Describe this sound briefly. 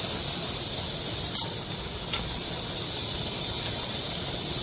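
Scattered small metal clicks and taps of hand tools on the parts of a Honda GX35 four-stroke trimmer engine being assembled, over a steady high hiss.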